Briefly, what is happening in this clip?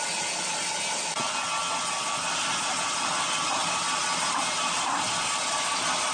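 Steady hissing noise, even in level throughout.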